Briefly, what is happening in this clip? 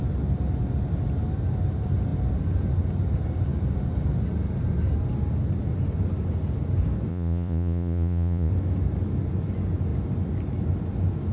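Jet airliner's engines at takeoff power, heard inside the cabin as a loud, steady low rumble while the plane rolls down the runway, lifts off and climbs out.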